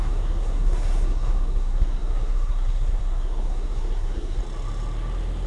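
Steady low rumble of a moving vehicle and wind on the microphone while travelling along a paved road, with a car running just ahead.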